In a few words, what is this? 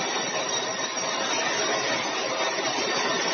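band saw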